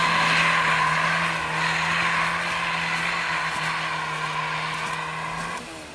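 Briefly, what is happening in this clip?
Lada Niva engine revved hard with the wheels spinning and churning through deep snow.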